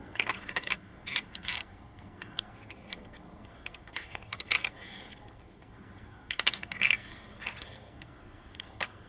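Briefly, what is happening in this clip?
Crossbow bolts being loaded into the Siege repeating crossbow's magazine.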